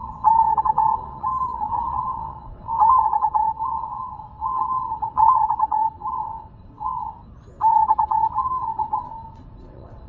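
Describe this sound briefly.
Zebra dove (perkutut) cooing repeatedly.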